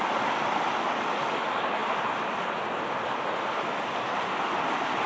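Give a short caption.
Shallow rocky stream rushing over stones in small rapids: a steady, unbroken rush of water.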